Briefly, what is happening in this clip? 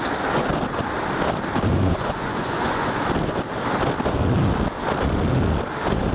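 Airflow buffeting the microphone of a Mobius action camera on a radio-controlled glider in flight: loud, uneven wind noise that swells and dips.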